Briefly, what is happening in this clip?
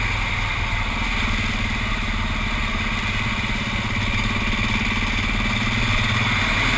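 Motorcycle engine running at a steady pace while riding, heard from a camera mounted on the bike.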